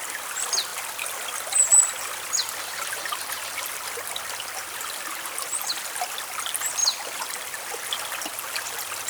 early evening in the swamp near Utena (Lithuania)